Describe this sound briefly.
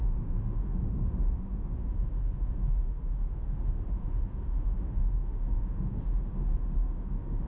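Road and tyre noise heard inside the cabin of a Tesla electric car cruising at about 40 to 46 mph: a steady low rumble with a faint steady tone above it.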